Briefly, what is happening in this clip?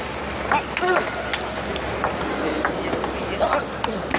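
Table tennis ball clicking sharply and irregularly off the bats and table during rallies, over low arena noise.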